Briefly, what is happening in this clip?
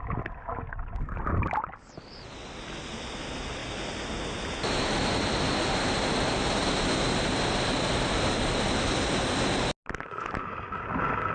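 Steady, loud rushing of a waterfall and fast creek water, growing louder as the falls are approached and ending in the spray at the base of the falls.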